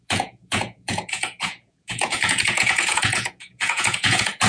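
Typing on a computer keyboard: a few short runs of keystrokes, then a long fast run of about a second and a half, another run of about a second, and a last few faint keystrokes near the end.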